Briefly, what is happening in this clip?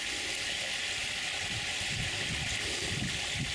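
Steady outdoor hiss at a waterhole.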